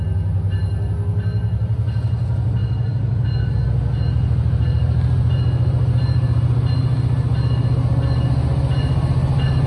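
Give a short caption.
Metra commuter train passing through.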